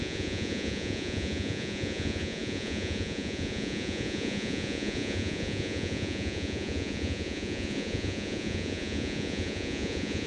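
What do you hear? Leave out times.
Steady rush of water pouring over a dam spillway, with a steady low hum underneath.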